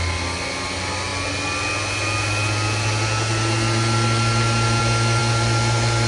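Unimat DB 200 lathe's small brushed AC motor running on a Variac, a steady hum and whine that climbs slowly in pitch as the Variac dial is turned and the motor speeds up.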